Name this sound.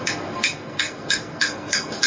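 spoon and glass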